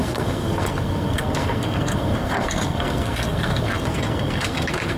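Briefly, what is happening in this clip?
Scattered light clicks and taps of a light bulb, its socket and wire being handled by hand, over a faint steady high-pitched tone.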